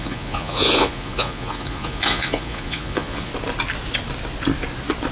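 Close-up mouth sounds of a person eating a mussel: quiet chewing with scattered small clicks, a brief rustle about half a second in and a sharper click a little over one and a half seconds in.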